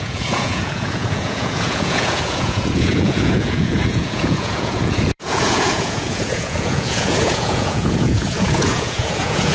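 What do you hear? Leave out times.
Small waves breaking and washing up over a shelly sand shore, the wash swelling and easing as each wave comes in, with wind rumbling on the microphone.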